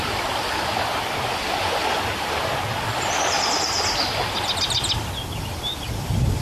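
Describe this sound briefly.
Marsh wren singing.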